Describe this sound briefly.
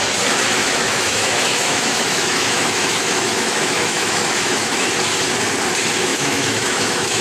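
Blender switched on and running steadily at high speed, crushing and blending about 200 g of ice with a matcha mix into an ice-blended drink. It is loud and starts suddenly.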